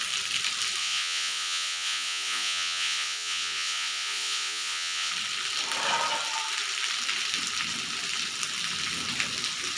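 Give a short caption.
Rain falling steadily on a wet tiled courtyard and tree leaves, an even hiss, with runoff pouring down off the top of a wall.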